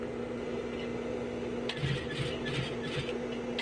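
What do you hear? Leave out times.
Industrial sewing machine's motor running with a steady hum.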